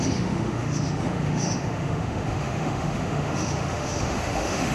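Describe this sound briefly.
Street ambience.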